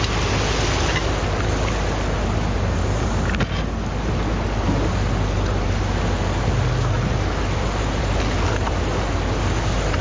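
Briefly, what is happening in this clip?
Stream water pouring over a concrete weir in a steady rush, with an excavator engine running steadily underneath.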